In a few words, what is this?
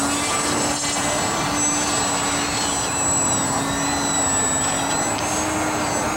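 RC airplane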